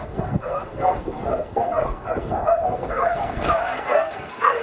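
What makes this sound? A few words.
dog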